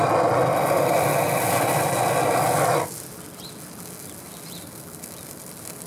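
Handheld gas torch flame hissing steadily while held to a piece of spray foam insulation, then shut off suddenly about three seconds in.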